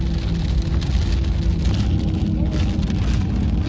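Cabin noise of a small Fiat Uno–based mini motorhome driving in heavy rain: a steady low drone of engine and tyres on the wet road, with rain on the windshield and bodywork.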